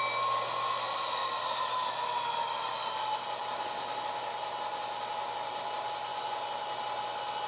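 HO scale model diesel locomotive's sound decoder playing a diesel engine through its small onboard speaker: a high engine whine that falls in pitch over a couple of seconds, then holds steady at idle.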